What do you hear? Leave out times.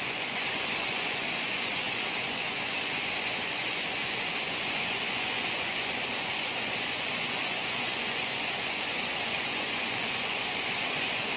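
Heavy rain pouring steadily onto potted plants and plastic tubs, an even hiss.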